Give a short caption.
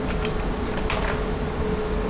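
Computer keyboard being typed on: a couple of single key clicks.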